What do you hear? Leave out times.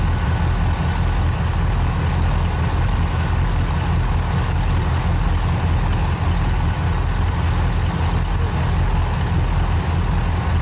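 Class 35 Hymek diesel-hydraulic locomotive's Maybach engine idling steadily with a deep, even throb.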